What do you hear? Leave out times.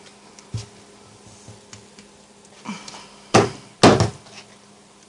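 Stuck lid of a Mod Podge jar being wrenched open by hand.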